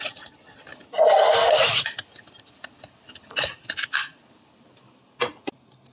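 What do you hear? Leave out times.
Hard plastic toy parts being handled.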